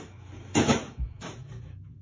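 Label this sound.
ceiling fan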